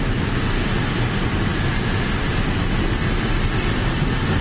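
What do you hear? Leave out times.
Motorcycle riding at steady cruising speed: engine running with heavy wind rush and road noise on the microphone.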